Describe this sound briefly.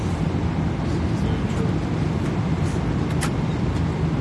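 Steady low rumble of an airliner cabin: engine and airflow noise.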